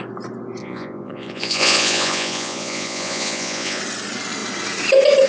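Aerosol can of sugar-free whipped cream spraying: a hiss that starts about one and a half seconds in, is loudest at first and tapers off over about three seconds.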